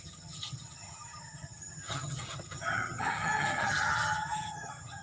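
Rooster crowing: one long call beginning about three seconds in, the loudest sound here. Before it, a soft rustle of sand being shaken through a mesh sieve.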